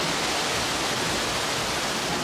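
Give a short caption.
Steady, loud rush of falling water from a man-made waterfall.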